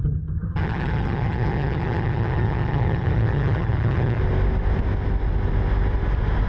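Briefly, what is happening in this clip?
A kayak paddled across choppy water: wind buffets the microphone while water rushes and splashes along the hull.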